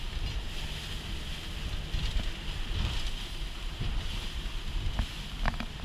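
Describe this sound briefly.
Triple Mercury Verado 350 outboards running at high speed, buried under wind buffeting the microphone and the rush of water and spray along the hull.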